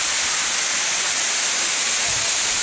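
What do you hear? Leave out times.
Steady, even hiss, strongest in the high register, with faint uneven low rumbles beneath it.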